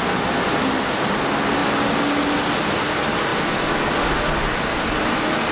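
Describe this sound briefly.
Boeing 737-800's CFM56-7B turbofan engines running: a loud, steady jet roar with a constant high whine.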